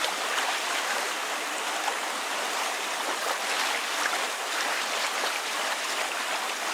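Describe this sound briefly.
Water lapping with rain falling: a steady, dense wash of small splashes that keeps an even level throughout.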